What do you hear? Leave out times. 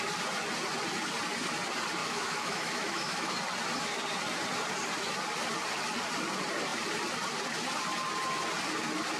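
Steady, even rushing outdoor background noise with a few faint short chirps.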